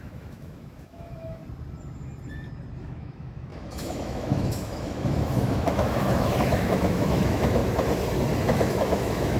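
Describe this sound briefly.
South Western Railway electric multiple unit running past along the platform.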